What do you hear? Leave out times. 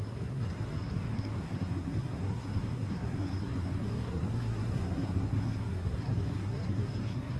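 Outdoor night ambience: a steady low rumble.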